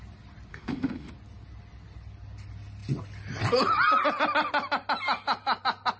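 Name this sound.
laughter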